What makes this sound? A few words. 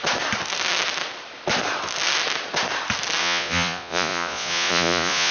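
fireworks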